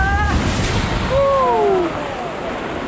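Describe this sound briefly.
A bathtub-boat water ride running: a steady low rumble mixed with rushing water as the tub is carried up a belt-conveyor ramp.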